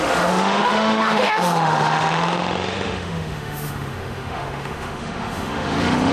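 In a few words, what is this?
car engine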